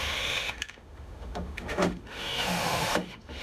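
Milwaukee M12 cordless rivet tool's motor running in short runs of under a second as it pulls aluminium blind rivets, with a sharp click between runs.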